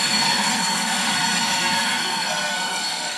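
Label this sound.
jet engine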